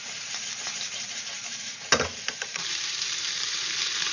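Flat green beans sizzling as they are stir-fried in a nonstick wok, stirred and tossed with a wooden spatula that scrapes and clicks against the pan. One louder knock comes about two seconds in, and the sound cuts off suddenly at the end.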